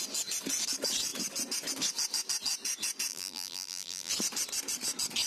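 Cricket chirping in a fast, even, high-pitched trill of about ten pulses a second, with a few faint knocks.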